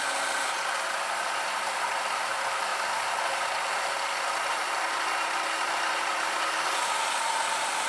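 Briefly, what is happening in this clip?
Annular cutter plunging through 1-inch-thick steel flat bar on a vertical milling machine: steady machine and cutting noise with a rattling, grinding edge.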